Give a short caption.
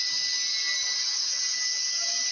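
Sliding-table panel saw running and cutting along a wooden plank: a steady, loud high-pitched whine over a hiss of the blade in the wood.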